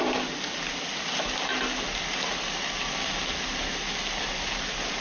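Noodle stir-fry sizzling in a hot wok, with a brief louder burst just after the start, then a steady sizzle.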